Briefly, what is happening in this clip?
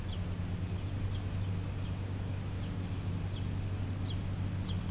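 Steady low machine hum.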